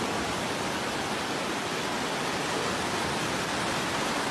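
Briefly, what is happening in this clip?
Ocean surf breaking and washing up the shore: a steady rushing that swells and eases slowly.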